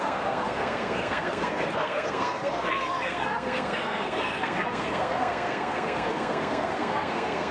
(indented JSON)
{
  "title": "Dumbo, Brooklyn, NY, USA - Come Out and Play-Night Games 2014",
  "date": "2014-07-18 21:10:00",
  "description": "recorded in Dumbo, literally Down Under the Manhattan Bridge Overpass, at Come Out and Play's 2014 Night Games. This was the assembly place for most of the games. Also, cars and occasional subway train pass overhead.",
  "latitude": "40.70",
  "longitude": "-73.99",
  "altitude": "23",
  "timezone": "America/New_York"
}